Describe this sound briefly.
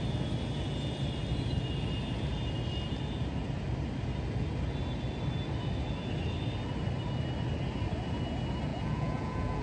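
Road traffic at a busy junction: scooters, motorcycles and auto-rickshaws running and passing in a steady rumble, with short horn beeps scattered throughout.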